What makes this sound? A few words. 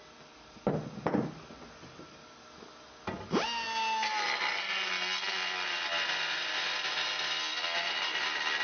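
power tool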